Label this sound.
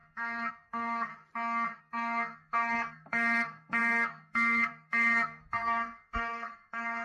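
fire alarm horn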